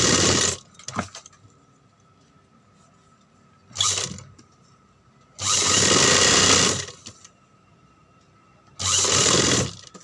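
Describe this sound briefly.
Industrial sewing machine stitching cloth at speed.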